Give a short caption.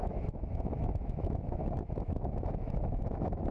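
Car engine pulling away from a stop.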